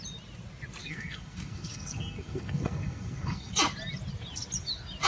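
Small birds chirping faintly over a low steady rumble, with two sharp clicks, one about three and a half seconds in and one near the end.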